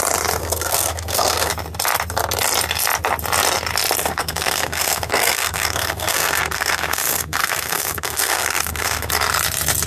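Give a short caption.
The backs of fingernails scraping and scratching over an object close to the microphone: a continuous, dense scratching texture with many small ticks, fairly even in level throughout.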